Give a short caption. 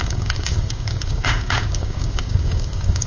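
Wood fire crackling in a rocket stove: irregular sharp pops and clicks over a steady low rumble.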